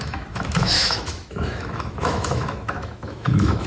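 Light clicks, taps and scraping of a plastic electrical wall socket and its wires being handled and pushed into its wall box.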